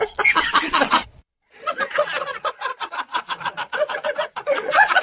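A person laughing in a long run of quick, even snickers, starting after a brief break about one and a half seconds in.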